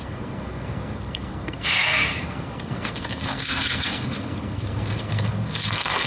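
A paper food wrapper crinkling and rustling in bursts as a man eats from it, loudest about one and a half seconds in and again near the end, with chewing and biting in between.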